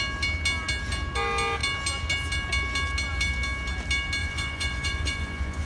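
Railroad grade-crossing warning bell ringing rapidly, about three strikes a second, then falling silent near the end as the crossing clears for the gates to rise. A short horn blast sounds about one and a half seconds in.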